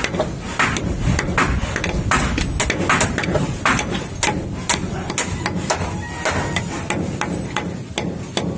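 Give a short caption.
Claw hammers pounding on the timber scaffolding and formwork.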